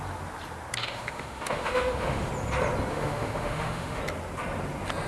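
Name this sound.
tram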